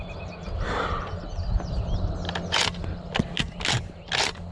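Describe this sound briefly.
A freshly shot wild turkey gobbler flopping in the grass.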